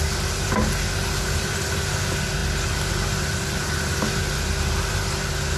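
Sliced onions frying in hot oil in a nonstick kadai, sizzling steadily as they are stirred with a silicone spatula, with turmeric and salt just added. One sharp tap about half a second in.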